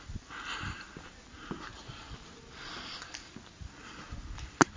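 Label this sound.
breathing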